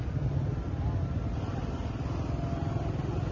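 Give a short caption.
Several small motorbikes and scooters running at walking pace close by, a steady low engine rumble, with crowd voices over it.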